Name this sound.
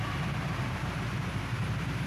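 church ambience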